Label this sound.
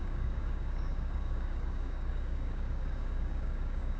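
boat engine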